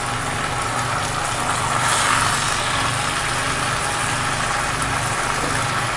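A steady low motor-like hum with a faint even hiss from a pan of water spinach cooking on the stove, the hiss a little stronger about one and a half to two and a half seconds in.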